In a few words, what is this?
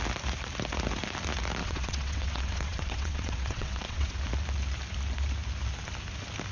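rain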